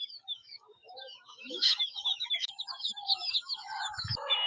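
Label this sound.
chick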